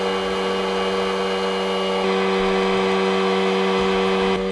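Heat gun running steadily, its fan blowing hot air with a low motor hum, heating a CPU socket on a motherboard to reflow its solder. The sound grows a little louder and brighter about two seconds in and drops slightly near the end.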